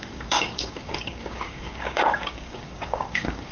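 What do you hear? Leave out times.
Close-miked chewing and biting of a barbecue pork riblet: soft wet mouth sounds, broken by a few sharp clicks.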